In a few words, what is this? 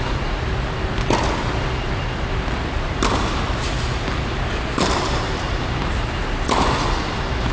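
tennis racket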